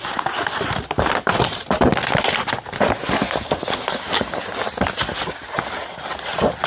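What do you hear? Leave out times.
A sheet of A5 copy paper being folded and creased by hand: irregular rustling and crackling of the paper, with many sharp clicks as the creases are pressed down.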